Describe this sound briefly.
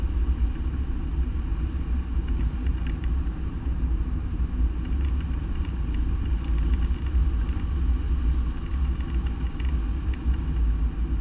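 Steady rushing and rumbling of airflow over a hang glider in flight, buffeting the wing-mounted camera's microphone.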